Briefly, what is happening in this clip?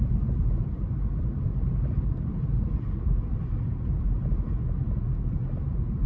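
Steady low road-and-wind rumble of a car driving at city speed, heard from inside the cabin with the windows open.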